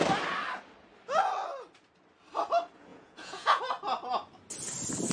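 A loud, sudden burst of noise right at the start that dies away within a second, followed by a person laughing in several short bursts. A steady hiss comes in near the end.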